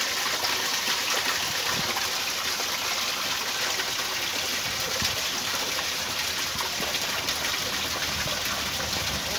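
Steady rush of water jetting from a spout and splashing onto the wooden paddles of a horizontal water-mill wheel.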